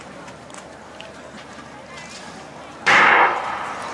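Starter's gun fired once about three seconds in to start a men's 800 m race, a sharp crack that dies away over about half a second. Before it, a quiet stadium background.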